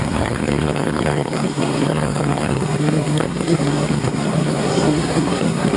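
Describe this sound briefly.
Electric motors and propellers of a DJI Phantom quadcopter, recorded by the GoPro on its own frame: a loud, steady buzz.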